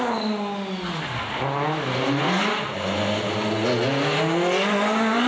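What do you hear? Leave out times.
Peugeot 306 Maxi kit car's naturally aspirated 2.0-litre four-cylinder rally engine running at high revs, with small steps in pitch as it shifts.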